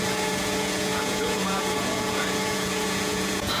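Steady hum of a Codatto MBY 2214 panel bender standing by, a mix of several steady tones, with faint voices behind it. Just before the end a louder rush of noise starts.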